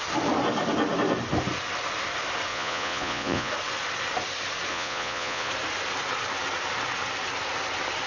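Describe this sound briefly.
Pieces of Victoria perch fillet sizzling in soy sauce and oil in a hot pan, a steady hiss.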